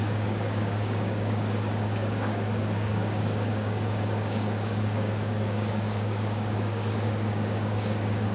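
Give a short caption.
Steady low machine hum, a deep drone with a fainter tone an octave above it over a constant rushing noise, typical of a fan or compressor running. A few faint high ticks sound now and then.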